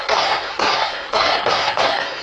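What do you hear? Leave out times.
A rapid, uneven barrage of about ten gunshots, sharp cracks each trailing off in an echo, heard through a home security camera's microphone.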